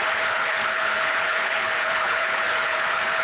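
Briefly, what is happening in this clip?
Lignuma TR 800 circular-blade sawmill running with no log in it: its motors and blades spin at a steady speed, giving a constant whine over a loud hiss.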